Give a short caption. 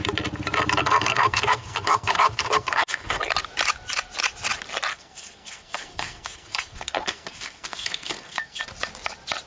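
Paintbrush scrubbing wet metal inside a differential housing and over its pinion gear, with many quick scratchy strokes and liquid dripping.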